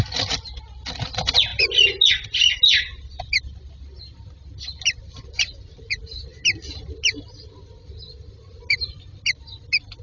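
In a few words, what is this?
myna chicks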